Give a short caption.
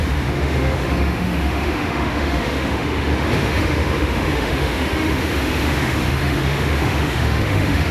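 Steady street traffic noise from cars on the adjacent road, a continuous low rumble with no single vehicle standing out.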